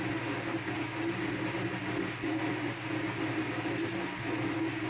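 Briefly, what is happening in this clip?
Steady mechanical hum from a running machine.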